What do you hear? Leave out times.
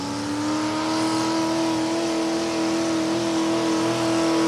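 Mini modified pulling tractor's engine at full throttle dragging a weight-transfer sled, a steady high note growing louder as it comes down the track.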